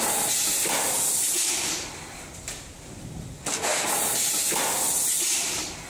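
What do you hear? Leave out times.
PP fast-food tray thermoforming machine running its forming cycle.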